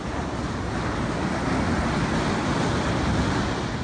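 Ocean surf breaking and washing up the beach, growing louder about halfway through and easing off near the end.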